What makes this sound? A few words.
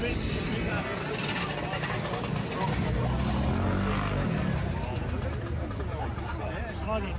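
motor vehicle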